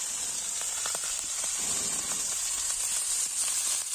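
Whole masala-coated Indian mackerel frying in oil on a flat iron tawa over a wood fire: a steady, high sizzle with faint scattered crackles.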